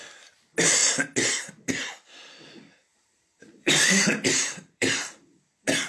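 A woman's hoarse laughter breaking into coughs. It comes in short separate bursts with pauses between them, and the longest run is about four seconds in.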